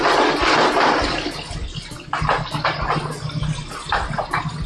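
A metal spoon stirring risotto in a sauté pan on a restaurant range, scraping and clicking against the pan several times, over the steady hum of the kitchen exhaust hood. A hiss of noise fills the first second.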